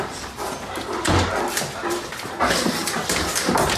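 Great Danes whining and whimpering in excitement, with one loud, sharp knock about a second in.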